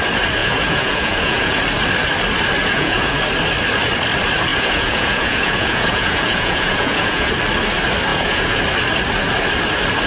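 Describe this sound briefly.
Onboard sound of a dirt-track racing kart at speed: the small engine running with a steady rushing noise, holding an even pitch and level.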